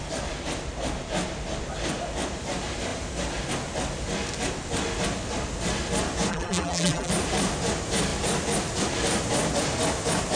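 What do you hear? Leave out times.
FS Class 625 steam locomotive 625 100 pulling out with its train.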